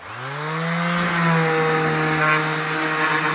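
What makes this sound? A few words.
power sander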